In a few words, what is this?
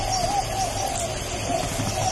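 bird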